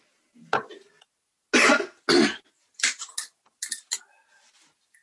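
A person coughs twice, sharply and close together, about two seconds in. A few light clicks follow as the darts are pulled out of a bristle dartboard.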